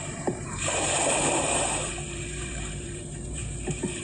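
Sea waves washing against a stone pier, a rushing noise that swells about a second in and then settles back.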